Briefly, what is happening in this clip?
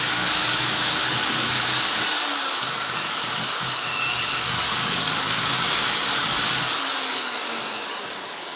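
Electric drill running steadily, its spinning twist bit held sideways against a fish and scraping off the scales, a continuous whir with scraping and a slight wavering in pitch. The fish is still partly frozen on this side.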